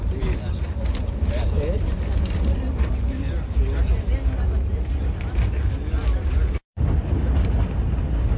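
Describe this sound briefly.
Steady low rumble of a moving narrow-gauge passenger train heard from on board.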